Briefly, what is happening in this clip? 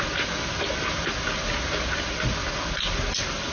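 Close-miked chewing and mouth sounds of a person eating fried skewers.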